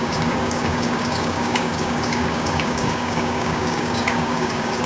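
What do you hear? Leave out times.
Thin stream of tap water trickling into a bathroom sink, with faint irregular wet ticks from a cat lapping the water off its paw.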